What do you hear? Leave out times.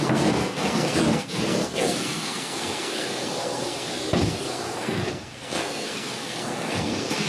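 Truck-mount carpet cleaning extraction wand (a hybrid glide) in use on carpet: a steady rushing suction hiss that swells and dips unevenly, with a few knocks along the way.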